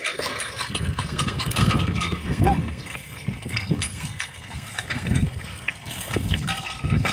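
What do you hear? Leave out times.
Pair of Ongole bulls pulling a wooden spoked-wheel bullock cart across a field.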